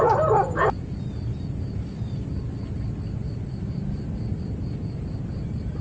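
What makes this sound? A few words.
dog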